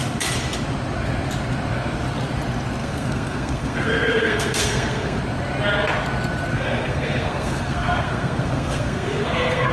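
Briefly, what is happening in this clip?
A handful of sharp clinks of glass and metal bar tools while a cocktail is handled and strained into a martini glass, over a steady low hum and quiet voices.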